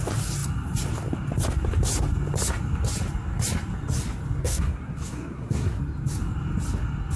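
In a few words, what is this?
footsteps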